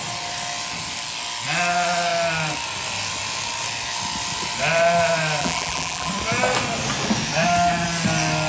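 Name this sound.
sheep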